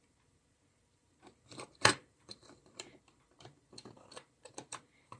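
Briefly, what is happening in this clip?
Clear acrylic enclosure panels being handled and pressed together around a clock kit's circuit board: a run of small plastic clicks and taps.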